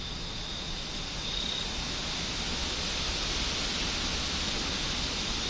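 Night wind blowing steadily in a soft rushing hiss, swelling into a stronger gust about halfway through. A thin, steady high trill runs under it.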